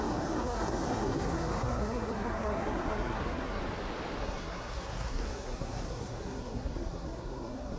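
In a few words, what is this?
ocean surf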